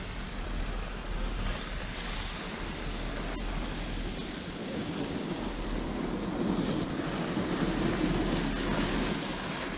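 Wind buffeting the microphone on a moving chairlift, a steady rush that swells and eases in gusts every few seconds.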